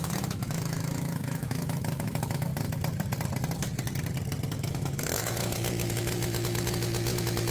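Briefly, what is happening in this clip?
Junior dragster's small engine running at steady revs.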